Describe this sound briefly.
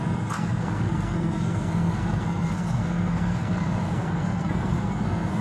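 Tyne and Wear Metro train running along the line, heard from inside the carriage: a steady rumble and hum of the train in motion, with a few sharp clicks scattered through it.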